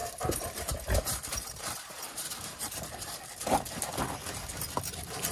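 Dogs' paws and a person's shoes moving on loose gravel: scattered, irregular light crunches and scuffs as the dogs mill about and sniff.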